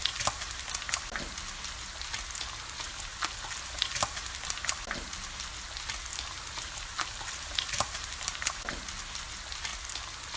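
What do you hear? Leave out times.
Bacon strips frying in their rendered fat on a flat griddle: a steady sizzle with frequent sharp crackling pops.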